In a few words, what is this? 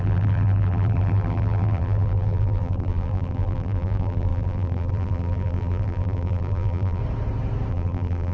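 truck engine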